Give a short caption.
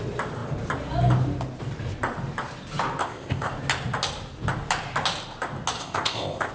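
Table tennis balls clicking off bats and tables.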